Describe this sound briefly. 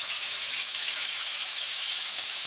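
Tambakol fish frying in hot cooking oil: a loud, steady sizzle with a few sharp pops of spitting oil.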